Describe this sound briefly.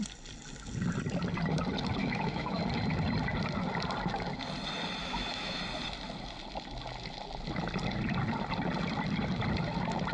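Underwater recording of a scuba diver breathing through a regulator: a short hiss on each inhale.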